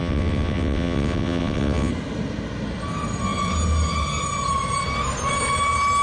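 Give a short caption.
WhiteGMC Amrep Octo automated side loader garbage truck working a curbside pickup: its diesel engine repeatedly revs up and falls back as it drives the hydraulic side arm, with air-brake hissing and clanks from the arm and carts.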